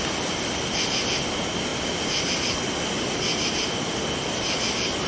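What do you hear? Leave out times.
Night-time crickets chirping.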